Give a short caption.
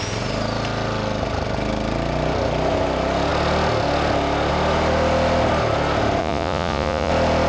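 Small single-cylinder gasoline engine running on 100% Seafoam as its fuel, its speed rising and falling unevenly.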